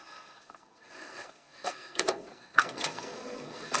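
The steel cab door of a 1989 Ford L8000 truck being unlatched and pulled open: a string of sharp clicks and clunks, the sharpest about three seconds in.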